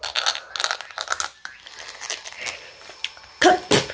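A pink plastic toothbrush scrubbing back and forth on teeth in quick scratchy strokes, several a second, growing fainter after about a second and a half.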